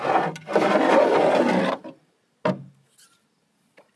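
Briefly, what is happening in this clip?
Wooden canoe being handled and paddled.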